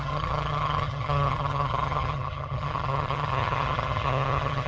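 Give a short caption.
Motorcycle engine, plausibly the rider's Honda Hornet 750 parallel-twin, running as the bike rides along.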